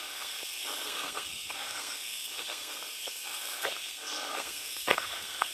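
Footsteps on a dirt forest path at a walking pace, over a steady hiss. A sharp click about four and a half seconds in is the loudest sound.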